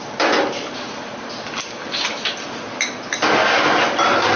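Stainless steel jigger and shaker tin clinking as a measure of brandy is tipped into the tin: a short loud clatter just under half a second in, a few light taps, and a longer clatter of about a second near the end.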